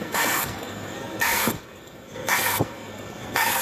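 Horizontal flowpack packaging machine running, with a short pneumatic hiss about once half a second in time with its packing cycle, four times, and a couple of sharp mechanical clicks in the second half.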